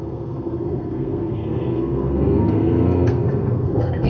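Car engine and road rumble heard from inside the cabin, growing steadily louder as the car picks up speed on a hill road.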